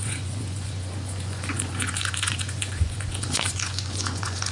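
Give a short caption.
Young tabby kitten suckling on a t-shirt: faint, irregular wet smacking and sucking clicks.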